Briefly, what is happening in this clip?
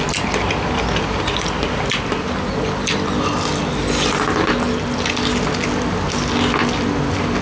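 Eating sounds.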